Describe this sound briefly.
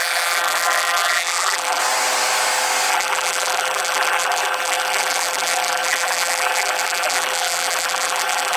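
Spindle moulder running steadily, cutting a profile into narrow wood strips fed past the cutter by hand.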